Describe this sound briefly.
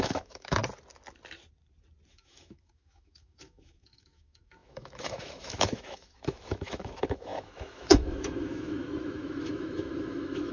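Cooking at a portable gas stove: pan, lid, utensils and containers clinking, knocking and clattering as they are handled.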